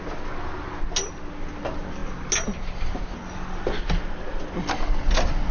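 Boots on the perforated steel ladder steps and platform of a John Deere 6500 self-propelled sprayer during the climb up to the cab: about five sharp metal knocks spread out, over a steady low hum.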